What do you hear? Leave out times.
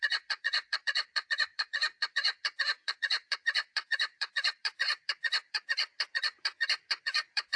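Caged female chukar partridge calling.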